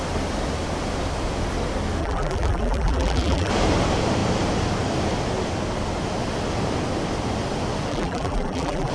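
Steady rush of sea surf, swelling once about three and a half seconds in.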